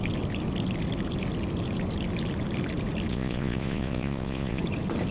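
Whey pouring and trickling as ladlefuls of curds and whey go into a paper-towel-lined colander and drain through into the steel bowl below. The sound is a steady run of liquid with a few light clicks.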